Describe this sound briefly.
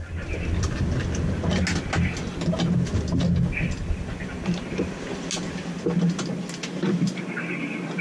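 Irregular knocks and clatter of gear being handled in a sailboat's cabin, over a steady low hum.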